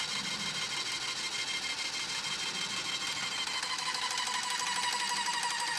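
Airless paint sprayer pump running steadily with a high whine while priming, pushing water-thinned paint out through the drain hose into a bucket.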